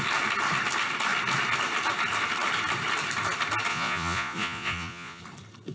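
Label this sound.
applause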